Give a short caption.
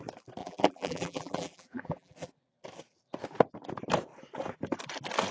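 Plastic shrink-wrap being torn off a trading-card box and crumpled in the hand: irregular crinkling and tearing crackles with short gaps between them.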